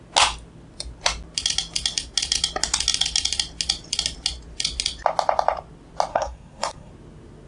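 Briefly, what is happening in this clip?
Razer DeathAdder V3 Pro gaming mouse clicking in rapid runs of sharp clicks as its buttons and scroll wheel are worked by hand.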